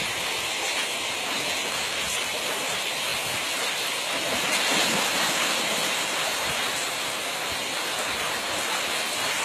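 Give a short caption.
Steady rush of water flowing through a ditch, an even hiss with no break.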